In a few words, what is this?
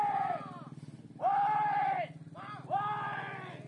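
shouting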